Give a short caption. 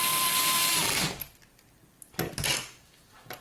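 Cordless electric screwdriver driving a screw into a metal airsoft gearbox shell.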